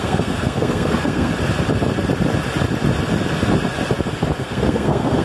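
2012 Toyota Hilux gasoline VVT-i engine running roughly with an uneven beat: it is misfiring.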